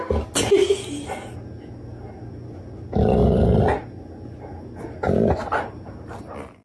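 Golden retriever grumbling with low growl-like vocalisations in four bouts, the longest near the middle.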